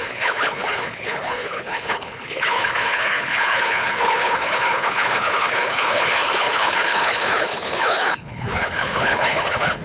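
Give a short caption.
Electric motor and gearbox of a Tamiya CC01 radio-controlled crawler whining as it climbs over loose bricks.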